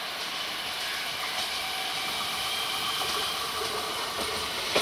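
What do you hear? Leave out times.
ICF-built electric multiple unit (EMU) local train approaching with a rising hum.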